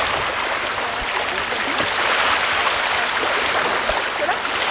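Shallow lake water splashing and lapping around people wading and swimming, a steady even rush.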